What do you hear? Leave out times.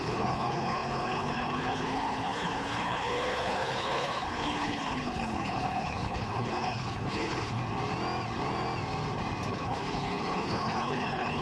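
Superstock speedway car's engine heard from inside the cockpit at racing speed.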